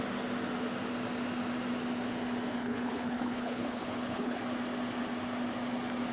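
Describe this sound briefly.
A steady machine hum with a constant low droning tone under an even hiss.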